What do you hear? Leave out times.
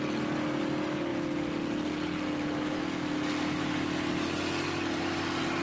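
Big diesel engines of classic off-highway dump trucks and earthmoving machines working together.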